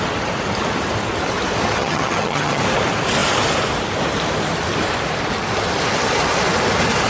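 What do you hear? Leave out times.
Small waves washing onto a sandy beach.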